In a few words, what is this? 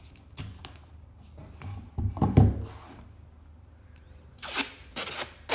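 masking tape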